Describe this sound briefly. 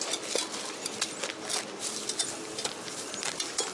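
Steel spade blade chopping and scraping through turf, roots and soil, in irregular bursts of scrapes and clicks, with rustling as clumps of grass are pulled out by hand.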